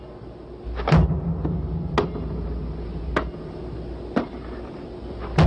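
A basketball bounced slowly on a hard floor, five bounces about a second apart, over a low steady hum.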